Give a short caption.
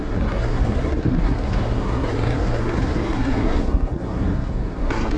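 Mountain bike ridden down a dirt jump line, heard as heavy wind rushing over an action-camera microphone with a steady low rumble and rattle from the trail.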